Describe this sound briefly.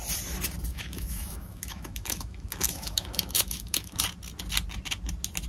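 Paper and packaging being handled close up: rustling and tearing.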